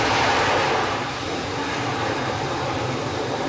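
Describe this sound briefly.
Carrier jet fighter engines on a flight deck.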